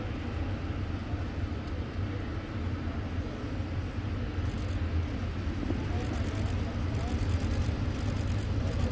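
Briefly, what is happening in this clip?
Steady drone of aircraft on an airport apron.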